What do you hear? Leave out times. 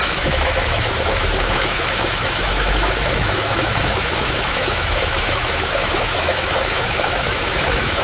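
Small DC motor whirring steadily as it turns a crank wheel that works the handle of a model hand pump.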